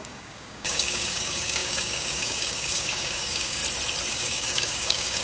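Water tap running onto a bunch of grapes in a plastic colander, splashing steadily over the fruit; the flow starts about a second in.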